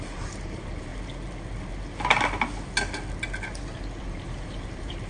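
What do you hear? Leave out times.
Wire whisk clinking against a steel frying pan a few separate times.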